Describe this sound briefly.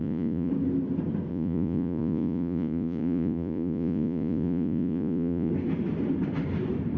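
K1M tram, heard from inside the car, pulling away and gathering speed.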